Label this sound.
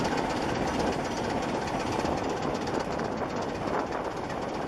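train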